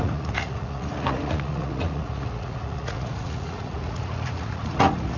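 A vehicle engine idling, a low steady hum, with a few faint clicks and a single knock about five seconds in.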